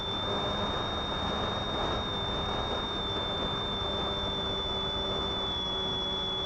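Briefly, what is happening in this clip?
RC flying wing's motor and propeller whining steadily, heard from a camera on the airframe.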